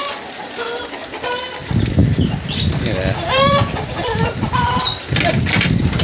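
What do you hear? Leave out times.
Chickens clucking in short, repeated calls.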